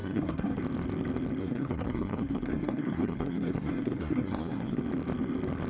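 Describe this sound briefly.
Steady rushing wind and road noise of a road bicycle in motion, unbroken throughout.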